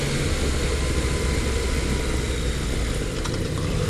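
Yamaha FJ-09's 847 cc inline three-cylinder engine running steadily as the bike rides along, a low, even sound with no rise or fall in revs.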